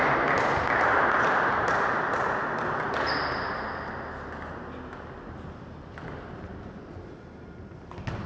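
Table tennis ball ticking sharply off bats and table, over a loud hiss of crowd noise that dies away over the first half; more ball ticks near the end.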